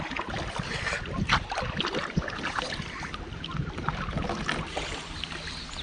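Kayak paddle strokes splashing in the water, with irregular short splashes and knocks, over wind rumbling on the microphone.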